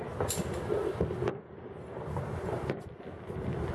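Distant fireworks going off, about four sharp bangs, over a steady low rumble of wind on the microphone.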